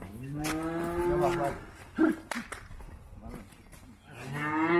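Calves mooing: two long, drawn-out bawls, the first soon after the start and the second near the end, each rising and then falling in pitch. A single sharp knock comes between them.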